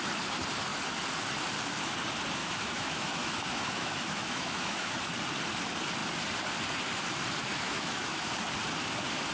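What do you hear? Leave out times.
River water rushing over a submerged concrete causeway and pouring off its downstream edge: a loud, steady rush of water.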